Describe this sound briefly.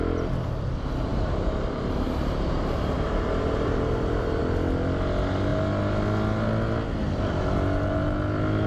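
Benelli 150S single-cylinder four-stroke engine accelerating hard through the gears.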